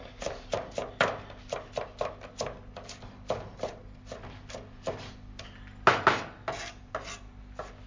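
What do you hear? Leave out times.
Kitchen knife chopping onion on a wooden chopping board.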